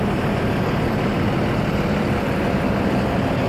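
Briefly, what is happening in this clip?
Steady city street traffic, the even noise of cars and engines passing on a multi-lane avenue.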